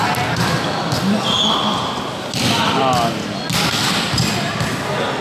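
Volleyball being struck during a rally: a few sharp hits, the loudest about three seconds in, echoing in a large indoor hall over the voices of players and spectators.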